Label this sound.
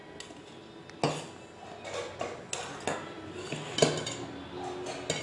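spoon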